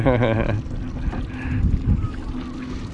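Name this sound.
laughter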